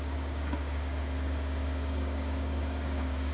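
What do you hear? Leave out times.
Caterpillar crawler excavator's diesel engine running steadily under load as it digs and swings dirt into a dump truck, a deep hum with steady engine tones.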